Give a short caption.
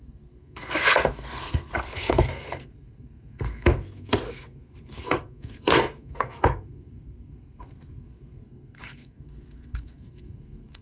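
Apple Watch packaging being opened and handled: paper and plastic tearing and rustling, with sharp clicks and taps as box parts and pieces are set down. Protective film is peeled off the watch.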